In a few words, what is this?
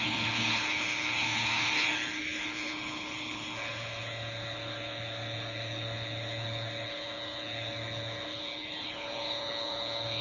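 electric clipper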